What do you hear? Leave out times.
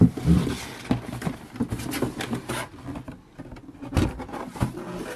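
Cardboard boxes being handled and stacked: card sliding and scraping against card, with irregular soft knocks as each box is set down.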